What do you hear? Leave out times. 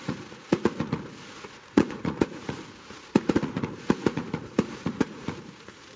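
Aerial fireworks display.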